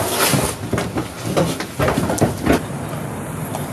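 Footsteps and knocks on a wooden plank floor with rustling of clothing and gear in a small room. A run of short knocks comes near the middle, then it settles to a quieter background.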